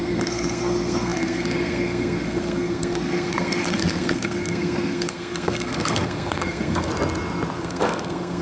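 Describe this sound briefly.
Steady mechanical hum with a constant tone throughout.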